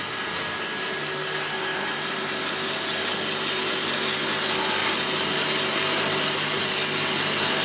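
E-liquid bottle filling and capping machine running, its conveyor and turntable drive motors giving a steady hum with a few faint clicks from the mechanism.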